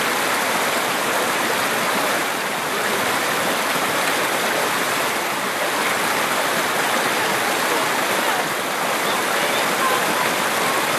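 Steady rushing of a rocky stream pouring over a small waterfall into a pool.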